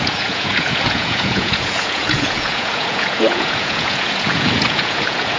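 Small stony stream running and splashing as a person kicks around the stones of the streambed for a kick sample, with a few short knocks of stones being dislodged.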